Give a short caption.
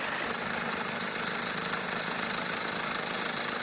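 Wilesco D14 model steam engine running steadily, a continuous hiss of steam mixed with the noise of the running mechanism. The sound shifts abruptly a few times.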